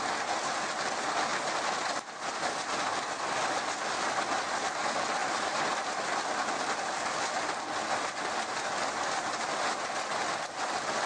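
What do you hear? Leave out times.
Heavy rain falling steadily on shrubs and foliage: a dense, even hiss with no let-up.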